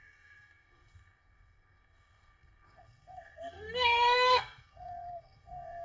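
A doe goat in labour bleats once, a single loud call lasting a little over half a second about three and a half seconds in.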